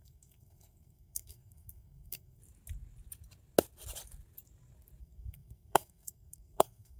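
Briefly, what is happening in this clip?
Cutting and chopping while a rat carcass is prepared by hand: sharp clicks and cuts at irregular intervals.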